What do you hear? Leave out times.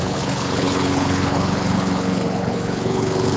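Gas walk-behind push mower engine running steadily while cutting grass.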